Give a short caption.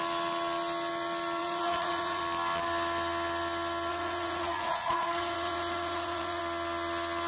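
CNC machining centre face-milling an aluminium block under flood coolant: a steady, loud cutting whine made of several high tones over a hiss.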